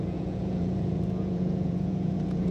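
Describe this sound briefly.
A piston aircraft engine running steadily at an even, unchanging pitch, a constant drone without revving.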